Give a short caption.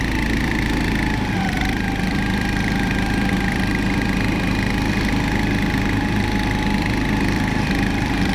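Engine of an IKUDZO motorized towing unit (motor-dog), a 20-horsepower machine, running at a steady speed while hauling a loaded sled through snow.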